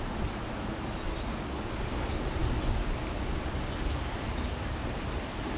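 Carrier central air-conditioner condenser unit running steadily, its fan and compressor going on a newly fitted run capacitor: the unit starts and runs again.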